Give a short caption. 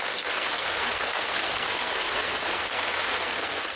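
Heavy rain falling on a hard surface: a steady, dense hiss with a few faint drop ticks.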